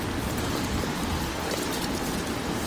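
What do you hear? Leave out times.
Steady hiss of an electric bicycle's tyres rolling on wet asphalt, with the rush of riding through the air.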